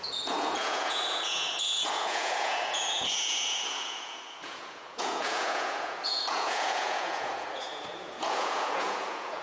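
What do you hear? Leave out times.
Squash rally.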